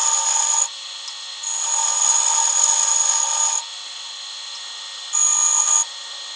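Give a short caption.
A gouge cutting the outside of a spinning segmented walnut-and-maple vase on a wood lathe, in a series of passes.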